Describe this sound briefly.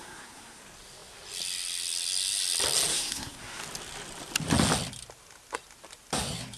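BMX bike ridden over dirt jumps and wooden kickers: tyres rolling and scrubbing on dirt and ramp boards, the freewheel hub ticking while it coasts, and heavy landing thumps.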